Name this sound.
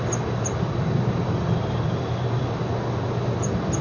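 animal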